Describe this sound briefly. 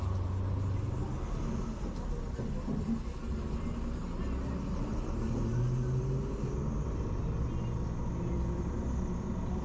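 Car engine and road rumble heard while driving, a steady low drone with the engine note rising and falling slowly as the car speeds up and slows.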